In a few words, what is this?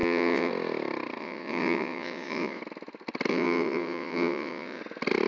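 motorcycle engine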